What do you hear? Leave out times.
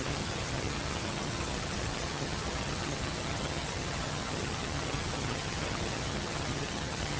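Steady, even hiss of recording background noise, with nothing else heard over it.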